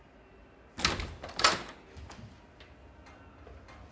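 A wooden door being unlatched and opened: two loud clunks about half a second apart, about a second in, followed by a few lighter clicks.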